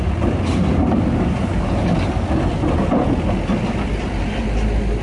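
Ferry's engines running with a steady low rumble as its propellers churn the water, with irregular clanks and clatter mixed in.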